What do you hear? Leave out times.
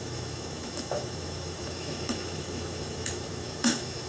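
A handful of faint, sparse metal clicks from pliers working inside a lock cylinder housing as a pin is held down on its spring and the follower is pushed in.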